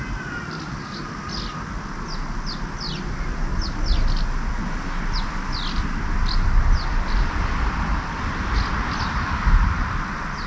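Black redstart fledgling giving short, high, downward-sliding calls, a dozen or so at irregular intervals, over a low rumble that swells in the middle.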